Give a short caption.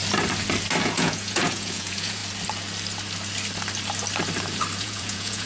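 Eggs frying in a pan, a steady sizzle.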